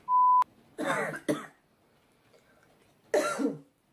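A short, loud steady beep, then a woman coughing and clearing her throat in two bouts, about a second in and again near the end; her throat is dry from talking.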